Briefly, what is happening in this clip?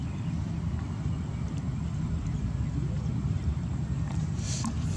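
Steady low background rumble.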